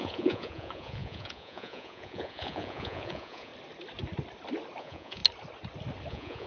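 Wind buffeting the microphone over a small fishing boat at sea, with water against the hull in an uneven low rumble and a sharp click about five seconds in.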